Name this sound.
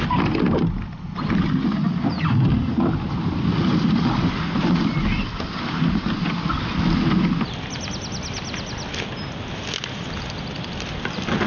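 canoe dragging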